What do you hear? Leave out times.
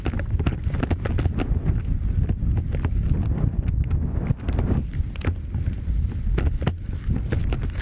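Wind rushing over a snowmobile-mounted camera's microphone, with many irregular knocks and rattles as the sled bounces down a steep snow slope.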